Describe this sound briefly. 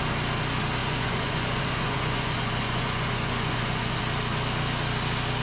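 Portable bandsaw mill running: its small gas engine holds a steady hum while the band blade saws through a log, adding a loud hiss.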